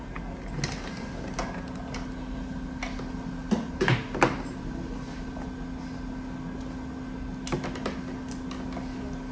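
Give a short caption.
Scattered clicks and taps of plastic tubing and connectors being handled and fitted.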